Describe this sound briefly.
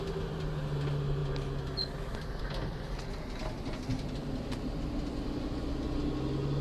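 Tugmaster terminal tractor's diesel engine running, heard from inside the cab as it drives on snow, its note rising and falling with the throttle.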